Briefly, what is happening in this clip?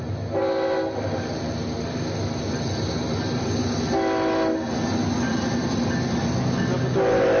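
A freight train passing, led by GE ES44AC diesel-electric locomotives.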